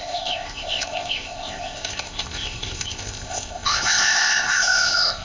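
A rooster crowing once, loud, starting about three and a half seconds in and lasting about a second and a half with a falling end. Under it runs a steady series of short calls about twice a second, with small bird chirps.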